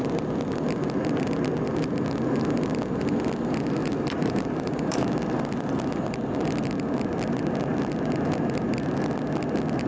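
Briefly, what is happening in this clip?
Steady cabin noise inside an Airbus A320 in its climb after takeoff: engine drone and rushing airflow heard through the cabin, mostly low in pitch and unchanging.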